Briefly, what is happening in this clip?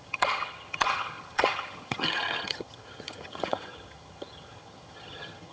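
Cold Steel Razor Tek fixed-blade knife chopping into the edge of a wooden board.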